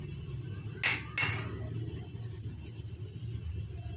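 A cricket trilling, a steady high-pitched chirp pulsing rapidly. About a second in, two short clatters come from ground spices being added to a steel mixing bowl.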